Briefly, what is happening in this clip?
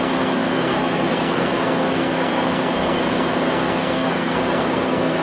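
Light aircraft's engine running steadily in cruise flight: a constant, unchanging drone over a rush of air noise.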